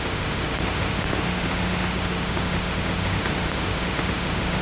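Steady hiss and low hum of an old 1940s film soundtrack between narration, with two faint clicks about a second in.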